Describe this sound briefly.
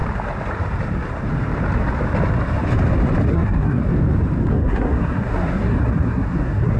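Ford Ranger pickup's engine running under load as it drives through deep muddy ruts, its tyres churning mud and water.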